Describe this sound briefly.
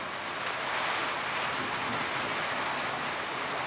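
Heavy rain pouring steadily onto a roof.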